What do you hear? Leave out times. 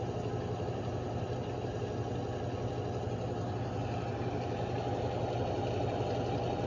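Electrolux LF10 top-loading washing machine spinning its tub on the spin cycle.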